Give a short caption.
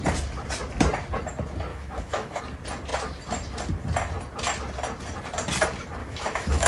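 Golden retriever panting and whimpering quietly, in short irregular breaths.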